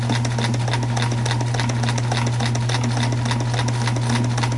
A home sewing machine
clothing, machine, mechanical, sewing, sewing-machine